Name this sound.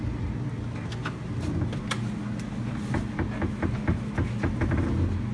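hum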